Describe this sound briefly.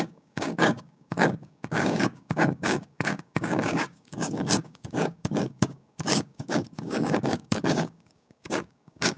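A pen scratching across paper in a steady run of quick handwriting strokes, broken by short pauses between words.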